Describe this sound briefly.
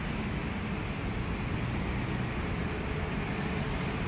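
Steady road traffic from a busy street below, with an MRT Yellow Line monorail train approaching along its elevated beam.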